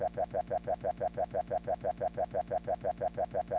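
A short spoken syllable, 'fap', cut and looped into a fast, perfectly even stutter of about six or seven repeats a second.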